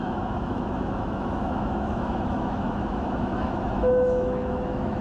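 Dubai Metro train running between stations, heard from inside the carriage: a steady rumble of wheels and running gear, with a brief steady whine about four seconds in.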